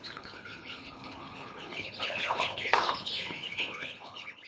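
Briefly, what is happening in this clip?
Young chickens and ducklings feeding from a metal tray of chopped tomatoes: many quick beak taps and clicks on the tray and wet dabbling, with scattered short peeping chirps.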